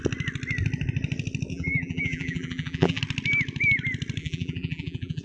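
An engine running nearby with a steady beat of about seven thuds a second, with a few short bird chirps over it. A sharp metallic tap comes about halfway through.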